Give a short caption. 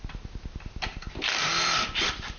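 Cordless power tool spinning a socket in about ten short bursts, loosening tight 8 mm valve-cover bolts on a 4.6-litre V8, with sharp clicks between bursts.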